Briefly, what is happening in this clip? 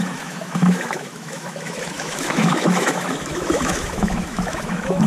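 Shallow seawater sloshing and splashing around a person's legs as he wades, with a few louder splashes.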